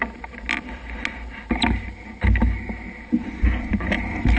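Low rumbling thumps and buffeting on a handheld camera's microphone, with a few sharp clicks and knocks: wind and handling noise.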